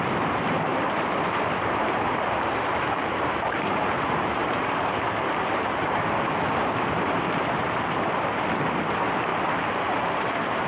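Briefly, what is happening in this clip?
Steady heavy rain with several low rolls of thunder.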